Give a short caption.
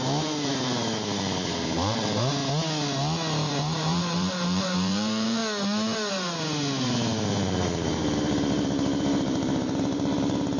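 Olympyk 945 AF two-stroke chainsaw running just after reassembly with a new fuel line and filter: revved up and down several times with the throttle.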